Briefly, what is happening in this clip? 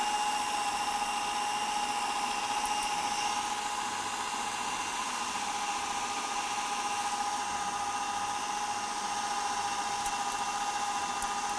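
Electric food processor motor running steadily with an even high whine, mixing a dough.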